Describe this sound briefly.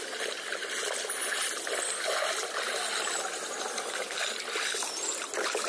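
Oars of an inflatable PVC rowboat dipping and splashing in the water as it is rowed, faint and irregular. There are a few sharper splashes and knocks.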